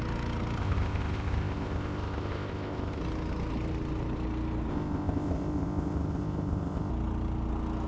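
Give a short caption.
13hp gasoline engine on a Feather Lite surface drive mud motor, running at steady cruising throttle and pushing a jon boat at about 16-17 mph: a loud, even drone.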